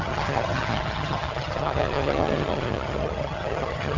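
Wind rumbling on the microphone over sea water sloshing in a rocky inlet, with people talking in the background.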